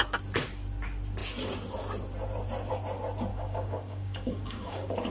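Wooden spoon stirring and scraping a thick, drying flour-and-milk paste around a metal cooking pot: soft, irregular scraping and rubbing, with a few small knocks at the start.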